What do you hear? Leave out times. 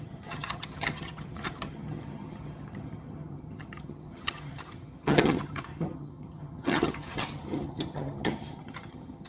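Irregular plastic clicks and knocks of wiring-harness connectors being pushed into a washing machine's main control board and the plastic control panel being handled.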